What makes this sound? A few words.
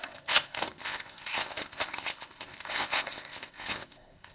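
card pack wrapper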